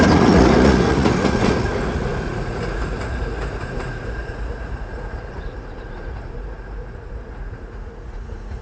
ERM fieldwork -lone engine passing
a single engine passes on its way to the mine
Ida-Virumaa, Estonia